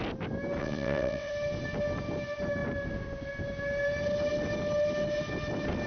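Steam whistle of Bure Valley Railway No. 7 Spitfire, a 15-inch-gauge steam locomotive, sounding one long, steady, several-pitched blast that starts about half a second in, given for a level crossing. Wind rumbles on the microphone underneath.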